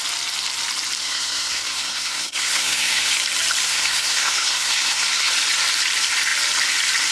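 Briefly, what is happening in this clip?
Masala-coated kingfish steaks and curry leaves shallow-frying in hot oil in a pan.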